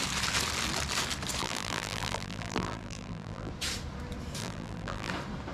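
Plastic parts bag rustling as it is handled, then a few sharp knocks and some lighter clatter as things are set down on a workbench, the loudest knock about two and a half seconds in, over a steady low hum.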